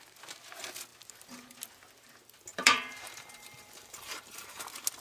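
Chunks of firewood being loaded into a wood furnace's firebox: light knocks and scrapes of wood, then one sharp metallic clang about three seconds in as a piece strikes metal in the firebox, ringing briefly.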